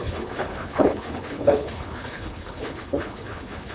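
Naked mole-rats calling in their colony: short chirps, about five scattered through the four seconds, with faint higher falling chirps between them.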